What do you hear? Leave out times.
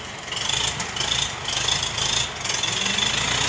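Universal 650 tractor's diesel engine running as it works, its revs rising and falling.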